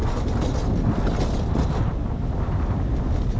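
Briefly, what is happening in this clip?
Wind rumbling across the microphone of a camera on a moving bicycle, a steady low buffeting with road noise.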